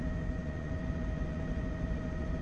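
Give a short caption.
Helicopter in steady flight: constant engine and rotor noise, a low rumble under a high, unchanging whine.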